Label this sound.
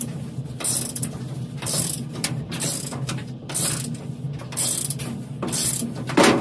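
ratchet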